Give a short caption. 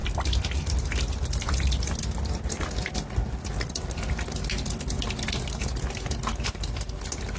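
Large water drops falling into a shallow puddle, splashing in a quick, irregular patter.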